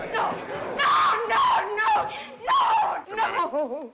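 A woman's loud, high-pitched cries, breaking into quick gasping sobs near the end.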